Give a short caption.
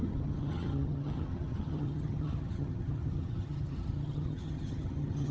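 Freight train's container flatcars rolling past on the track: a steady low rumble of steel wheels on rail.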